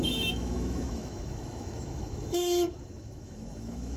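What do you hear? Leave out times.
Road traffic.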